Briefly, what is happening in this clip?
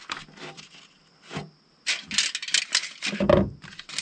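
Aluminium foil crinkling and rustling in repeated bursts as it is folded and crimped into a packet by hand, with occasional knocks on the table.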